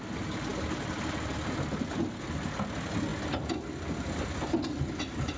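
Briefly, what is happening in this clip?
Narrow-gauge diesel locomotive's engine running steadily as it hauls a passenger carriage.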